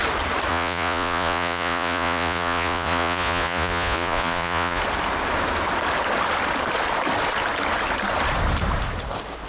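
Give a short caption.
River water splashing and lapping as a person swims through shallow water, with wind buffeting the microphone.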